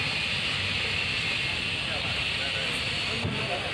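Steady outdoor background noise: a low rumble with hiss and faint voices in the background.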